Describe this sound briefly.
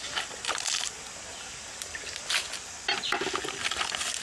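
Cleaver chopping on a wooden board.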